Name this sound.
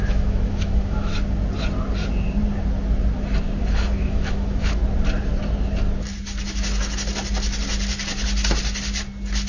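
sanding sponge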